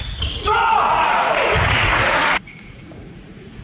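A table tennis ball clicks on bat and table right at the start. About half a second in, a shout and cheering break out for about two seconds, then cut off suddenly, leaving the faint hum of a large sports hall.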